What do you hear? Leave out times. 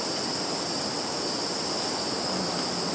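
Field insects chirring steadily in a continuous high-pitched buzz over a soft even hiss, with a few faint ticks.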